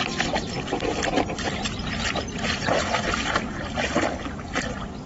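A dog wading and lying down in a shallow muddy pool, its movements making quiet, irregular splashes and sloshing of water.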